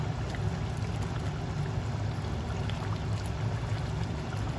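A spatula stirring chicken curry in a pan, with faint scrapes and small clicks, over a steady low hum.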